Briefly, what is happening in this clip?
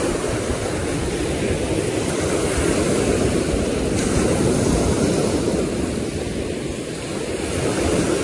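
Small sea waves breaking and washing up a shell-covered beach.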